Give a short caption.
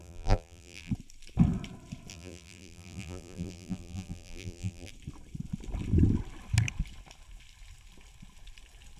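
Water sloshing and gurgling around an underwater action camera, with irregular sharp clicks and knocks and a few louder rushing bursts, as a spearfisher hauls in a line hand over hand.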